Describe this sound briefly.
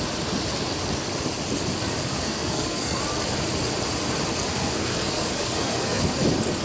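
Steady outdoor crowd hubbub: a dense, even wash of noise with faint, indistinct voices in it.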